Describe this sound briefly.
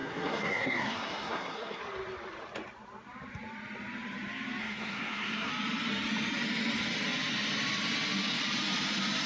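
Neato XV-21 robot vacuum starting a cleaning run.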